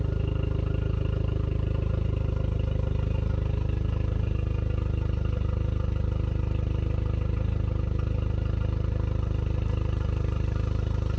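Honda BF100A four-stroke outboard engine running steadily at an even speed.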